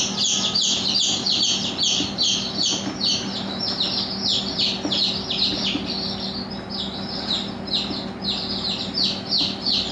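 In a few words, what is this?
chirping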